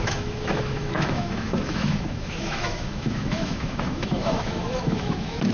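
Scattered knocks and clicks of equipment being handled and set up on a stage, under faint low voices, with one louder thump near the end.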